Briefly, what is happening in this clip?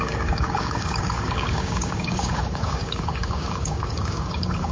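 Single-serve coffee maker dispensing a thin stream of coffee into a ceramic mug, trickling and dripping.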